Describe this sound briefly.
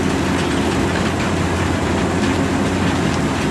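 McCloskey J40 tracked jaw crusher running steadily while crushing construction rubble: a constant diesel engine and crusher drone, with the rattle of crushed stone and grit falling off the discharge conveyor onto the pile.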